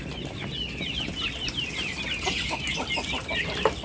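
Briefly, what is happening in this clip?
Poultry chattering: a continuous stream of high chirps and clucks.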